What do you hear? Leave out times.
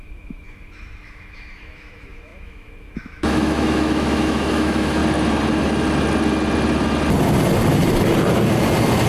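Eurocopter X3 hybrid helicopter's twin turboshaft engines, main rotor and side-mounted propellers running, heard across several edited shots with steady tones and a rushing noise.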